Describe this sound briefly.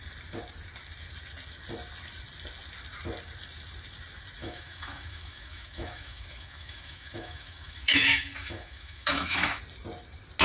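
Masala frying on a hot tawa, sizzling faintly with regular small pops.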